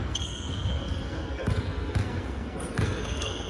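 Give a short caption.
A basketball dribbled on a hardwood gym floor, with repeated bounces, and short high-pitched squeaks of sneakers on the hardwood as players cut and stop.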